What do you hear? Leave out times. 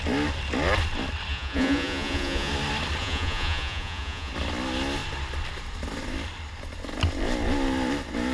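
Dirt bike engine heard close up from the rider's helmet camera, revving up and down over and over as the bike is ridden through a tight, rough trail section. Clatter and a few sharp knocks come from the bike working over the rough ground.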